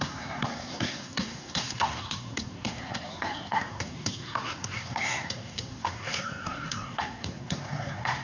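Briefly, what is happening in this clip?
Wooden pestle pounding garlic and red chillies in a wooden mortar.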